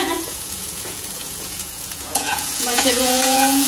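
Mixed vegetables (mushrooms, sweet corn, carrots, green beans) sizzling in a frying pan on a gas stove. From about two seconds in, a spatula scrapes and clicks against the pan as they are stirred.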